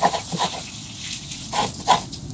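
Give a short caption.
Fresh coconut being scraped by hand into an earthen bowl.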